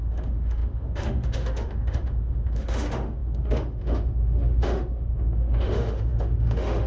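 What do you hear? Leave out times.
Irregular metallic clicks and clanks from hand work on a steel log bunk and its chain on a flatbed trailer, over a steady low engine rumble.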